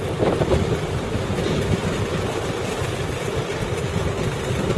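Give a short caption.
Wind rushing on the microphone and sea noise aboard a small fishing boat, with its engine running steadily underneath.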